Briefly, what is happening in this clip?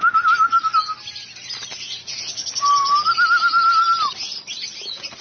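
Racing pigeons in wire-mesh loft cages cooing and flapping their wings, with rustling and clicks from the cages.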